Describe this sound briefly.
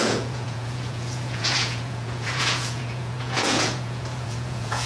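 Rummaging through workshop storage drawers: a handful of separate knocks and clunks as drawers and bins are opened, shut and shifted.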